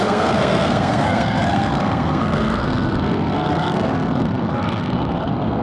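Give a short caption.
F-35C Lightning II's Pratt & Whitney F135 afterburning turbofan at full afterburner, a loud jet roar as the fighter climbs away.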